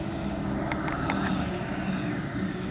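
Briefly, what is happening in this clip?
Claas Jaguar 870 self-propelled forage harvester working, its engine and chopping gear making a steady drone as it chops grass and blows it into the trailer alongside, with the tractor pulling that trailer running at the same time.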